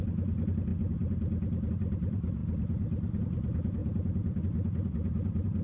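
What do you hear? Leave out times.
Motorcycle engines idling with a steady low rumble, heard close up from the rider's own bike as it rolls to a stop and sits in traffic.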